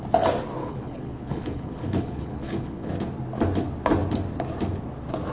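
A metal spoon stirring and scraping thick, sticky chana dal and jaggery filling against a metal pan, irregular soft scrapes, squelches and small clicks. It cuts off suddenly near the end.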